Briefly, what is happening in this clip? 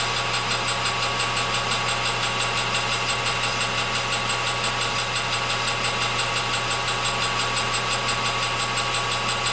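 Metal lathe running steadily: a constant hum with several steady high tones from the motor and gearing.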